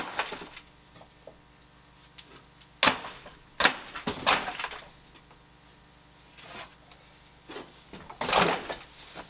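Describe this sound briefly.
Irregular knocks, bumps and short scrapes of objects being handled and set down on a wooden workbench, with a low steady hum underneath.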